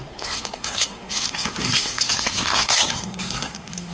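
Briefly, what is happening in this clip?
Foil blister strips of tablets and their packaging being handled: irregular crinkling and crackling with scattered sharp clicks.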